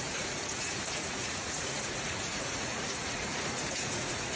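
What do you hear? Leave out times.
Heavy rain and hail striking the roof of a pool enclosure.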